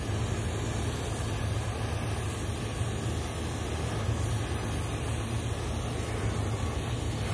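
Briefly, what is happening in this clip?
Steady rumbling, hissing noise that stays the same throughout, with no single event standing out.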